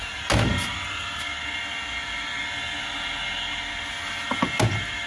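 Door of an LG front-loading washing machine slammed shut over a drum packed with carpet: a loud thunk about half a second in, then a couple of clicks and a second thunk near the end.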